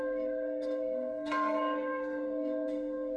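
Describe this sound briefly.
Bronze church bells in a steel frame.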